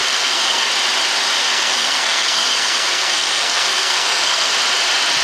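Steady rushing noise of air flowing past a Boeing 737-800's flight deck in flight, even and hiss-like with little bass. A couple of sharp clicks sound near the end.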